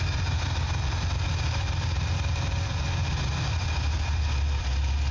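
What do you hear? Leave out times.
Steady low engine drone and road noise heard from inside a moving car's cabin.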